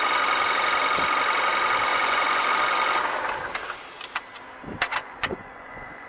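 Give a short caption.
2014 Kia Soul engine idling steadily with a faint whine over it.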